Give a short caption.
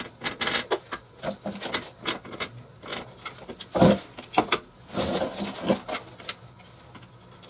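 Socket ratchet clicking in short runs as the brake caliper mounting bolts are run back into the steering knuckle.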